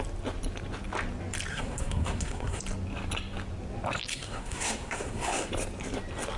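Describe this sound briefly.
A person biting into and chewing crisp round sandwich biscuits, picked up close on a lapel microphone: a dense, irregular run of sharp crunches with chewing in between.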